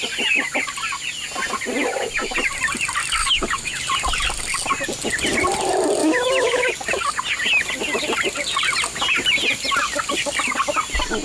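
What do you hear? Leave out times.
A flock of chickens clucking and chirping, many short calls overlapping.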